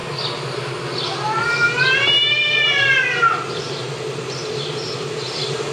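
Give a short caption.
Two cats yowling at each other in a standoff, played back from a video on a screen. The long yowls rise and fall.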